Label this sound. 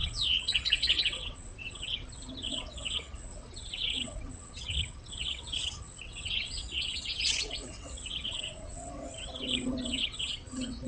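bird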